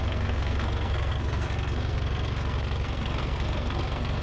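Volkswagen van's engine idling steadily, a loud, even low rumble.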